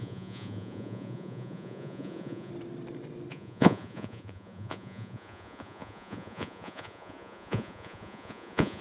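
A low vehicle-like rumble runs for the first half, then fades. It is broken by a few sharp slaps and thuds of a parkour runner's feet and hands striking pavement and a foam crash mat, the loudest about halfway through.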